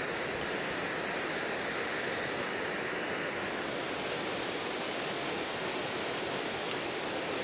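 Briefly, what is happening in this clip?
Flash-flood torrent of muddy water rushing, a steady, unbroken wash of water noise.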